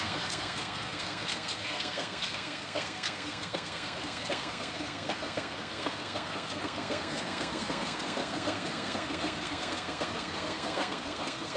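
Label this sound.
fertilizer grinder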